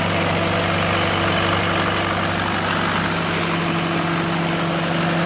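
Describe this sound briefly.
The diesel engine of a 2008 JCB 8040 mini excavator running steadily at an even speed, heard up close at the open engine bay.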